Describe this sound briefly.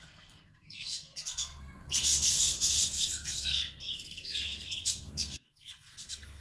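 Budgerigar chattering.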